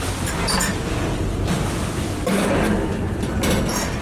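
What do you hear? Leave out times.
A metal baking pan clinking and scraping onto the wire rack of a countertop electric oven, with a few sharp knocks from the rack and glass door.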